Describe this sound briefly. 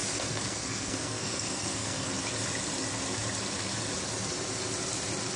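Raw mutton pieces sizzling in hot oil in an aluminium pressure cooker, a steady frying hiss.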